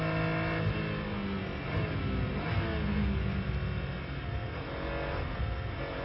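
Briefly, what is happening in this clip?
Onboard sound of a Porsche 718 Cayman GT4 race car's flat-six engine at full throttle, its pitch climbing again and again as it pulls up through the gears.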